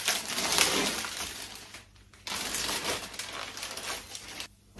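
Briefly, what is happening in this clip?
Clear plastic packaging crinkling and crackling as a crib mattress is pulled out of its bag and handled, with many sharp crackles.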